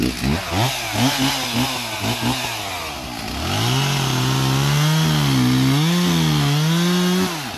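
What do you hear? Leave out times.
Stihl MS 462 chainsaw, a two-stroke, revved up and down several times.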